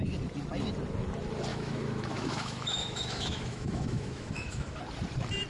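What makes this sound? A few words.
water splashing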